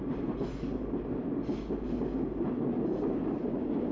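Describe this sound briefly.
Class 142 Pacer diesel railbus running along the line: a steady rumble of wheels and underfloor engine, with scattered sharp clicks and knocks from the track.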